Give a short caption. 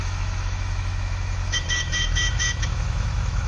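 Diesel engines of a Solis tractor and a JCB backhoe loader running hard under heavy load, moving a trailer piled high with sugarcane.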